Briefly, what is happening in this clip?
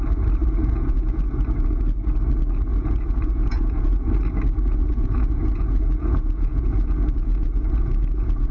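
Steady loud rumble of a Kostka kick scooter's wheels rolling over a dirt and gravel track.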